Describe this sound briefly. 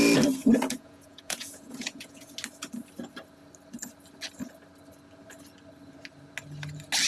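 Industrial flatbed sewing machine running in short bursts of stitching through layered bag fabric.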